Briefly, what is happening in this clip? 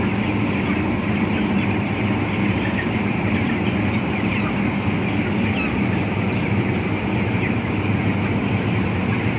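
A large flock of young broiler chickens peeping and clucking all at once, a dense, continuous chatter of many short chirps. Underneath runs the steady hum of the house's ventilation fans.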